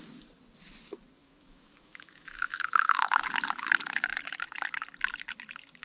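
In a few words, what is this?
pouring liquid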